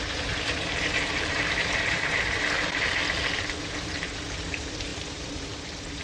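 Rain pouring down steadily, a continuous hiss that swells about a second in and eases slightly toward the end.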